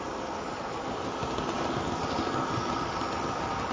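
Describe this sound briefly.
OO gauge model trains running on the layout: a steady whirr of the electric motors and wheels on the track, slowly getting louder.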